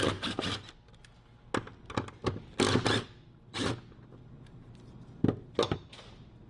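Cordless DeWalt power driver spinning in several short bursts as it runs out the bolts of an underbody bracket, with the loudest bursts about two and a half seconds in.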